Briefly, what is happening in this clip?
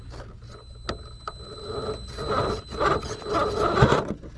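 Electric RC rock crawler's motor and geared drivetrain whining as it climbs over boulders, the pitch rising and falling with the throttle. Its tyres and chassis scrape and knock against the rock.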